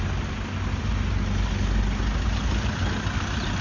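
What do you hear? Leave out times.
Cars and a van driving over a railway level crossing, their engines running at low speed.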